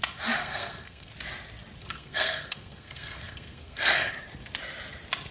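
A young woman breathing heavily and unevenly in distress, about five audible breaths or gasps, the strongest about half a second and about three and a half seconds in, with a few faint sharp clicks over a low steady rumble.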